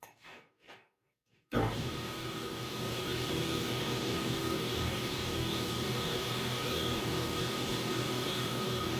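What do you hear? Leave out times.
A few light knocks.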